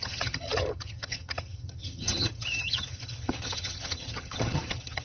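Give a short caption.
Helmeted guineafowl and a spurfowl feeding on seed: irregular pecking taps on the wooden stumps and scratching rustles in dry leaves.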